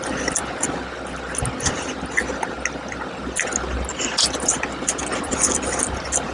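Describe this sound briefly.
A person chewing a soft glazed donut close to the microphone, with many short, wet mouth clicks at irregular intervals.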